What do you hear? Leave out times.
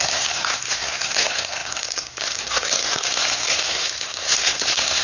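Clear plastic wrapping crinkling and crackling as it is handled, pulled and torn open by hand.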